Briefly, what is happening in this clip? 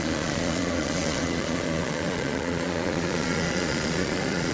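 JCB tracked hydraulic excavator's diesel engine running steadily while it digs a trench.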